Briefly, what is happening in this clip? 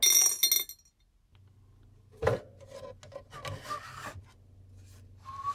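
Screwdriver clicking on the screws of a Sennheiser EM 2003 receiver's rear panel.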